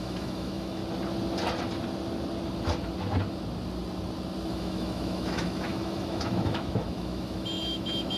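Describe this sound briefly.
JCB 3DX backhoe loaders' diesel engines running steadily as the backhoes dig.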